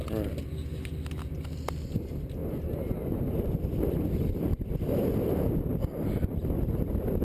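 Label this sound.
wind noise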